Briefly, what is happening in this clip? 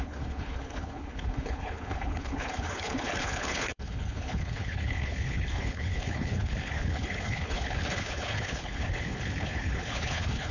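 Steady road and wind rumble from a slowly moving vehicle on a road.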